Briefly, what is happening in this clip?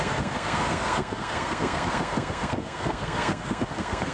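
Engine of a motorized outrigger boat (bangka) running steadily while under way.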